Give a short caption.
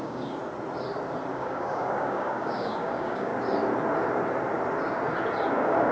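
Twin-engine jet airliner on final approach with its landing gear down: a steady jet rush that grows louder as it nears overhead, with a faint engine whine in it.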